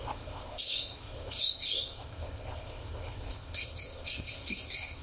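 Caged birds chirping in short, high calls over a steady low hum. Two louder calls come about a second in and just before two seconds, then a quick run of chirps starts about three and a half seconds in.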